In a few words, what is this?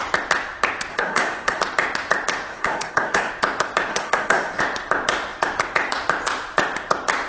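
tapping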